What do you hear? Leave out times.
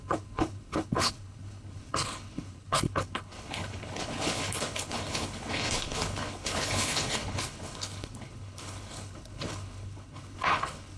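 Chef's knife slicing tomatoes on a wooden cutting board.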